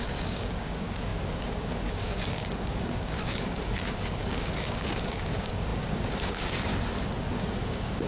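Thin plastic bag crinkling and rustling in irregular bursts as it is cut with scissors and pulled open off a cardboard box, over a steady hiss, with one sharp click near the end.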